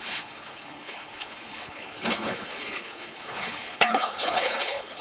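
An aerial fire truck running steadily, and about four seconds in a sharp clank with a short rattle as a jack pad is dropped onto the pavement under an outrigger foot.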